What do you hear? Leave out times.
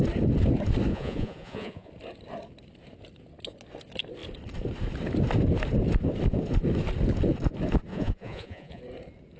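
A dog's collar-mounted camera jolted and rubbed by the dog's running gait: two spells of rapid, uneven low thumping.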